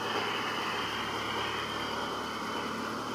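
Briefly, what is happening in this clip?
Paddy thresher running steadily while bundles of paddy are fed into it: a constant, even machine drone with a steady low hum.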